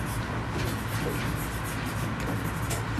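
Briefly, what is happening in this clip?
Short, quick strokes of a drawing tool scratching on paper as dark shading and eyelashes are worked into a portrait's eyes. A low steady hum sits underneath.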